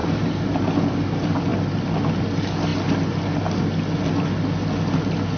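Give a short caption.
Hotpoint Supermatic De Luxe 9414 twin tub washing, its motor giving a steady hum while the wash tub churns the sudsy water.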